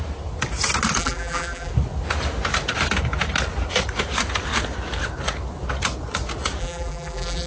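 Scattered small clicks and taps at an irregular pace, with one sharper knock about half a second in, over a steady low rumble.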